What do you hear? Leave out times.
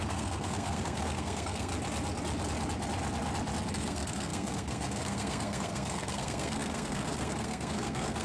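The big engine of a Chevrolet Malibu drag car runs loud and lumpy, revving up and down in blips.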